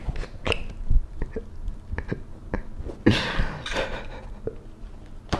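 Scattered light knocks and clicks, with a short breathy rush of noise about three seconds in.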